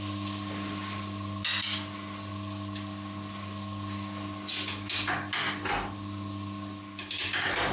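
Metal rotisserie skewers clicking and clinking as they are set into the spiral-drive rotisserie of a charcoal grill. There is one click about one and a half seconds in, a few more around the middle and a quick run of clicks near the end, over a steady low hum.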